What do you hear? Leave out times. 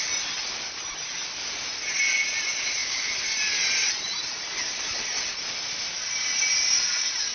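Electric angle grinder with a thin cut-off wheel cutting into a steel truck frame rail: a continuous high-pitched grinding screech whose pitch shifts as the wheel bites and eases, with a few brief lulls.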